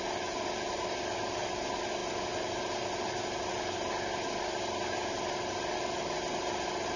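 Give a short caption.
Air compressor running steadily with a constant hum, supplying a paint spray gun.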